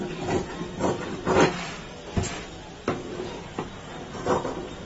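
Tailor's scissors cutting through blouse lining fabric on a table: a series of short snips, a little under a second apart.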